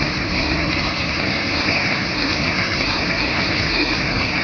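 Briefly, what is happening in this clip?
Fast stream of white water rushing over rocks, a steady loud rush.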